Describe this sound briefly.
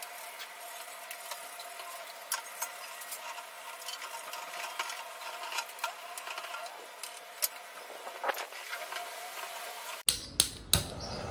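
Light scattered clicks and rubbing.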